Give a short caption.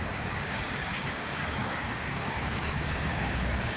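Steady city street traffic: cars and a truck running past, a continuous low rumble.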